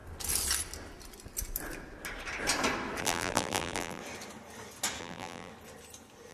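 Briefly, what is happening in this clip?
A run of rustles, clicks and knocks from someone moving about and handling things in a room.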